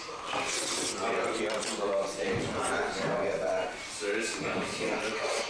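Indistinct voices talking in the background, with a short clatter about half a second in.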